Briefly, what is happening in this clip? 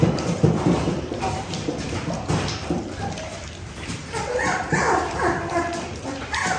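A litter of 3.5-week-old puppies lapping and slurping thin, milky puppy mush from stainless steel saucer feeders: a busy run of small wet clicks.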